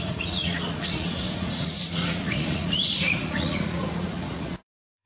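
A series of short, high-pitched animal squeaks and calls, several with quick falling glides in pitch, over a low steady hum; the sound drops out briefly near the end.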